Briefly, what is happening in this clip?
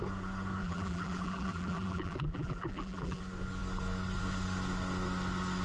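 Small motorboat's engine running steadily at cruising speed, a constant low drone, with water rushing along the hull.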